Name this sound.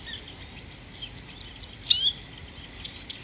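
bird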